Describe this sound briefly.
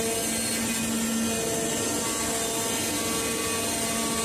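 AccTek oscillating knife CNC cutter cutting PU leather: a steady buzz from the vibrating knife head over a hiss.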